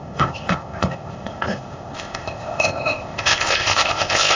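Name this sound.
knife chopping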